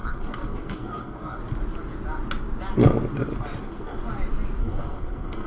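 Indistinct voices murmuring in the background, with light clicks and rustles from a stack of trading cards handled in the hand.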